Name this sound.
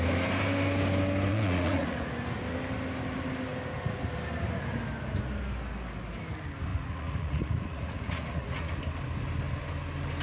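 garbage truck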